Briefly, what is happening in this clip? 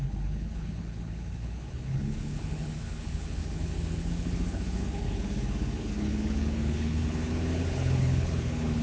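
2012 Infiniti M37x's 3.7-litre V6 held at raised revs on the throttle.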